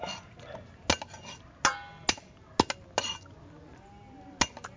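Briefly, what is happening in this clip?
Cleaver chopping garlic cloves on a round wooden chopping block: about eight sharp knocks at uneven intervals, with brief scraping between strikes.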